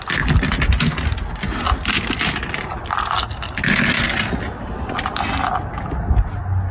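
Dry dog kibble clattering onto a rubber slow-feeder mat and a Great Pyrenees puppy crunching the pieces: a run of crisp clicks and crackles, densest a little past the middle.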